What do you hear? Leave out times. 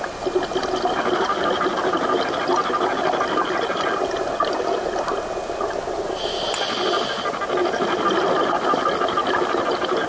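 Underwater ambience from a scuba dive: a continuous bubbling, gurgling rush.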